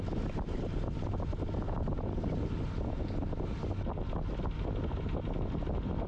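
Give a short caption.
A sailing yacht's inboard engine running steadily at low speed, with water trickling.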